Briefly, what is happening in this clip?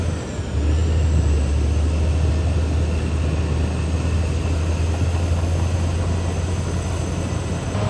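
CAT D6R XL crawler bulldozer's diesel engine running steadily under load as the blade pushes soil.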